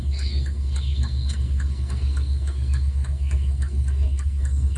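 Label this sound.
mantel clock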